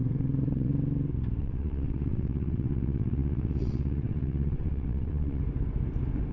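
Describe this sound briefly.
2013 Suzuki Boulevard M90's V-twin engine running as the motorcycle rides along.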